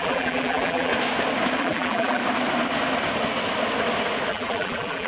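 FS class E.655 electric locomotive running light (no train behind it) past at close range, its wheels rolling on the rails. Loudest through the first few seconds as it goes by, then fading as it moves away.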